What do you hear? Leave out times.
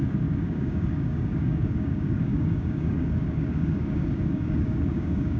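Steady low noise of a Boeing 737's engines and airflow, heard from inside the cabin as the airliner climbs after takeoff.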